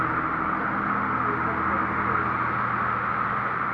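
Steady rushing noise of heavy rain and floodwater running across a flooded street.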